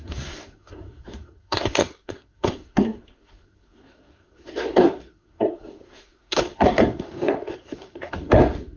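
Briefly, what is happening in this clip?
Food prep at a kitchen worktop.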